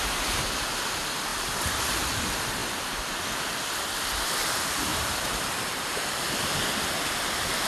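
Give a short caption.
Small surf breaking and washing up on a sand beach: a steady wash that swells and eases.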